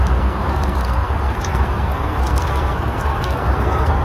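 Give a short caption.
River water flowing past in a steady rush, with a strong low rumble underneath and scattered faint ticks of small splashes.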